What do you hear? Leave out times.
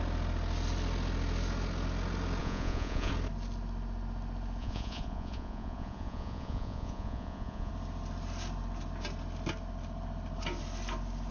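Kubota KX033-4 mini excavator's diesel engine running steadily while the bucket works through briars and brush.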